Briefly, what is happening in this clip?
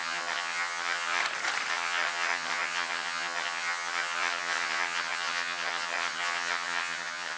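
Audience applauding, many hands clapping.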